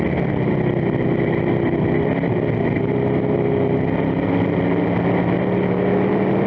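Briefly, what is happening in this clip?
Dirt-track stock car's engine heard from inside the cockpit at racing speed.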